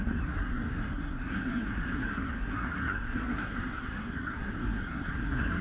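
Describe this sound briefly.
Small powerboat under way: its motor running steadily, with wind buffeting the microphone and water rushing past the hull.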